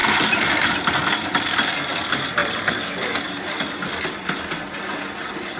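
Vitamaster 620 exercise bike flywheel spinning, a mechanical whir with regular clicking about three times a second that slowly fades.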